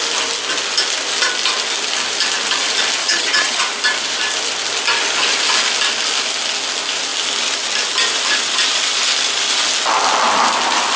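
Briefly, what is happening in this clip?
Takoyaki batter sizzling in a cast-iron takoyaki pan while the balls are turned with metal picks, with light ticks of the picks against the iron.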